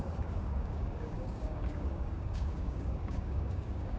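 Open-air market background: a steady low rumble with a few faint clicks scattered through it.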